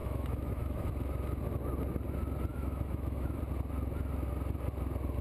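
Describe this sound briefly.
Trail motorbike's engine running while riding a gravel dirt road, its pitch rising and falling repeatedly with the throttle over a steady low rumble.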